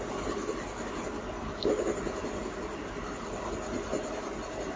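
Dark indigo coloured pencil shading on paper: a faint, continuous scratching of the pencil over the paper's tooth, with a brief tick about two seconds in.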